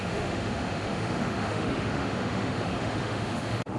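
Steady city street traffic noise, an even wash of passing vehicles, broken by a brief sudden dropout near the end.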